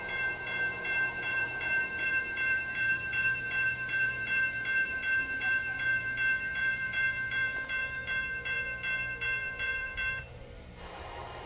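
Railroad crossing warning bell ringing about three strikes a second, then stopping about ten seconds in, as the crossing bell falls silent once the gates are down. A low steady rumble of the approaching train follows.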